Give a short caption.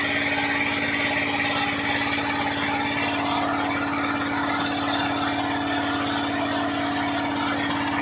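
Small wooden tour boat's engine running steadily.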